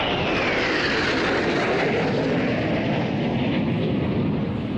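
Blue Impulse Kawasaki T-4 jet trainer passing low overhead: loud jet noise with a whine that falls in pitch as it goes by, easing off near the end.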